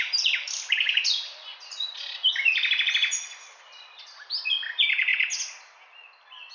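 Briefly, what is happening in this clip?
Nightingale singing.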